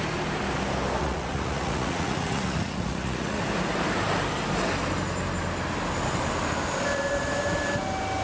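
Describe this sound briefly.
Road traffic passing close: a stream of motorcycles, cars and trucks driving by, engines running and swelling as each vehicle passes.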